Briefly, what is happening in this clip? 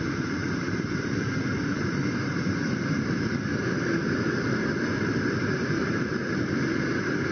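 Propane gas torch burning steadily in a furnace made from an LPG cylinder, a constant hiss: a low-temperature firing to cure the furnace's perlite and refractory-mortar lining.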